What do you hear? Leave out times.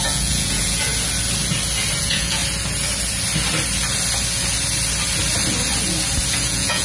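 Egg korma mixture sizzling in hot oil on a large flat griddle while a steel slotted spatula stirs and scrapes it, with scattered light clicks of the spatula against the metal.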